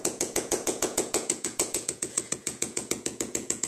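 Rapid, even tapping of an ink pad against a stamp to ink it, about eight light knocks a second.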